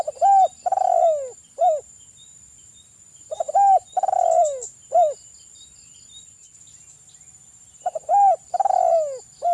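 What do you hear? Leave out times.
Spotted dove (tekukur) cooing.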